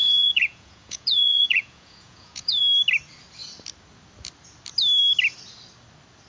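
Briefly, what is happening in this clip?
Red-headed prenjak (ashy tailorbird) calling over and over.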